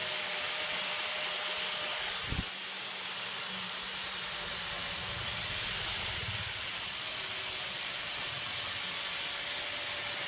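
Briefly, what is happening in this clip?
Angle grinder running steadily while its disc grinds the steel head of a ball pein hammer: a continuous loud hiss of grinding over a steady motor whine.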